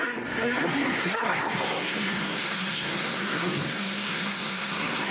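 Wet/dry shop vacuum running steadily, its hose nozzle sucking water out of a car's door panel and carpet.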